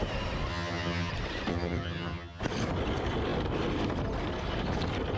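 Onboard sound of a scale RC crawler climbing a loose dirt hill: a steady, rough, loud rumble of its drivetrain and tyres scrabbling in the dirt, with a short dip about two and a half seconds in as the truck tips over.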